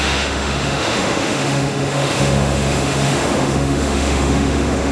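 Jet engines of an Airbus A319 airliner rolling along the runway: a steady low drone with a broad rushing haze, heard from a distance.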